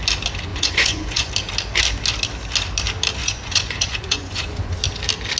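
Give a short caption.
Plastic Lego Technic engine model from the 858 Auto Engines set being turned by hand.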